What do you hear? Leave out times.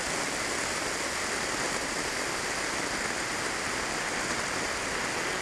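Electric motor and propeller of an FPV model aircraft, heard from the onboard camera, whining with a steady pitch.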